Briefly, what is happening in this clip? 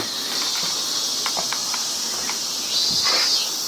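Insects singing steadily in a high, even drone.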